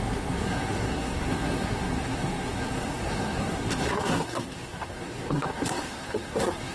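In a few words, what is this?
motorcycle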